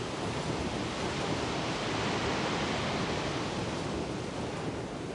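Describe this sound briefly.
Steady rushing noise of sea and wind, an even wash without distinct waves or tones.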